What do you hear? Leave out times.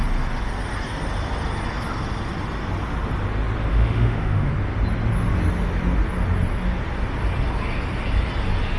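City road traffic.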